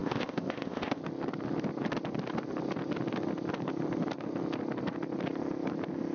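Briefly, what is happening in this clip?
Yamaha Serow 225's air-cooled single-cylinder four-stroke engine running at a steady cruising speed, heard from the saddle, with wind rushing over the microphone.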